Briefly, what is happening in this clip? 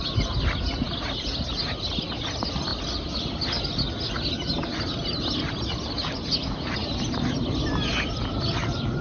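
Footsteps crunching through snow at a walking pace.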